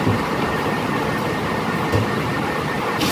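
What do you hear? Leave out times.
Black hand-wheel domestic sewing machine running steadily, its needle mechanism rattling as it stitches through cloth.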